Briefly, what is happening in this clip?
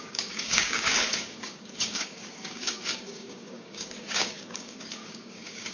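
Dry papery skin being peeled and scraped off a red onion with a kitchen knife: irregular crinkling rustles and scrapes, coming in quick clusters.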